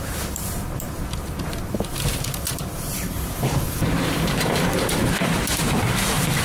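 Scattered faint clicks of a computer mouse and keyboard over quiet room tone, growing a little louder and busier toward the end.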